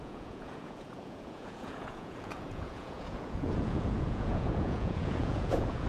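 Wind noise on the microphone over the wash of sea waves, growing louder about three and a half seconds in.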